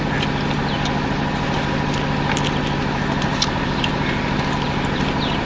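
A motor running steadily, a low even hum, with scattered light clicks and one sharper click about halfway through.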